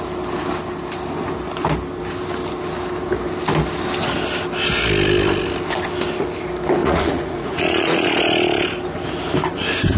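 Handling noise from a nylon load-bearing vest and its pouches being moved about: scattered knocks and clicks with rustling of webbing, busiest near the end, over a faint steady hum.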